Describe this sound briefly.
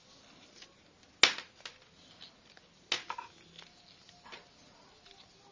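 Handling noise from wired earphones being taken out of their fabric-covered packaging holder and their cable unwound: scattered light clicks and taps.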